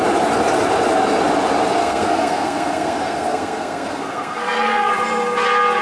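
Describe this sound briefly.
A tram passing close by, the steady noise of its wheels on the rails.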